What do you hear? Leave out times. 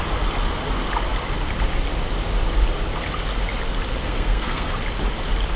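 Kayak being paddled on a lake: a low wind rumble on the microphone under light splashing of water, with a few light knocks.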